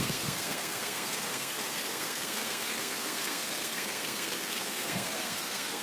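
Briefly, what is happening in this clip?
Heavy downpour: a steady, dense hiss of rain pouring onto pavement, lawns and cars. A few short low bumps stand out above it.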